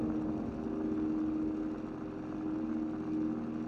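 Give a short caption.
Closing bars of a lo-fi soft-piano piece.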